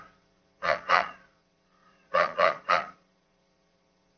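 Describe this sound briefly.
A dog barking in short, sharp barks, in quick runs of three, two, three and two with pauses between; the first run is quieter than the rest.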